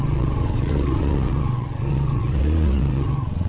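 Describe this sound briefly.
Motorcycle engine running as the bike is ridden slowly over a rough dirt track, its pitch rising and falling again and again with the throttle.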